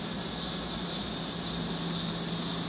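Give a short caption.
Insects singing in a steady, shrill, high-pitched chorus over a low, steady hum.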